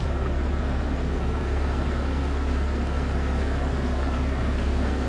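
Heavy vehicle's engine running steadily under load, a constant low drone with no letup.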